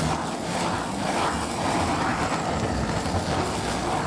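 Handheld kitchen blowtorch blasting a flame onto a dark sauce in a cast-iron pan: a loud, steady rushing hiss mixed with the sauce sizzling under the heat.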